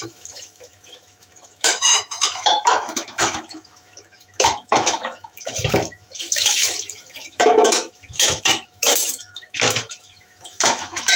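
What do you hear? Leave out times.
Dishes being washed by hand at a sink: water splashing and running.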